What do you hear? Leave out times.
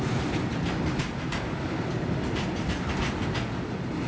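Freight train of BTPN tank wagons rolling past close by: a steady, loud rumble with a rapid clatter of wheels over the rail joints.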